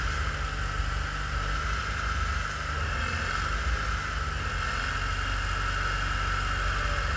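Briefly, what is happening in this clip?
Wards Twin 20 garden tractor engine running steadily under load from the hydraulics of a rear-mounted Brantly backhoe as it digs, a low rumble with a steady high whine over it.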